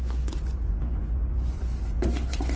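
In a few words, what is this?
paper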